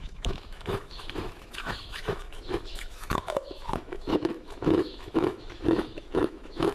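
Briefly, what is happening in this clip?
Someone biting and chewing frozen coloured ice cubes close to the microphone.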